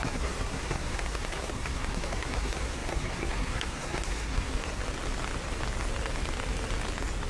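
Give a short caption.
Steady rain falling, with scattered sharper drop hits and a low rumble underneath.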